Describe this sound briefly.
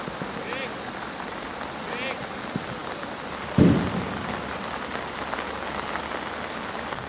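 Steady rain hiss on an open pitch.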